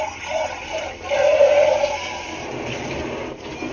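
Water running and splashing as a rice cooker's inner pot is rinsed at the kitchen sink, loudest about one and a half seconds in.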